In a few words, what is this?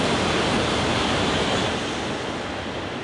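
train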